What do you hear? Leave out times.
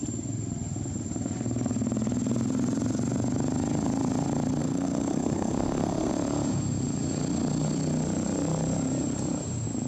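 A motor engine running steadily, its low hum wavering a little, with a constant thin high-pitched tone above it.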